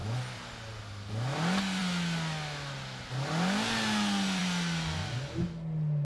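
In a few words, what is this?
car engine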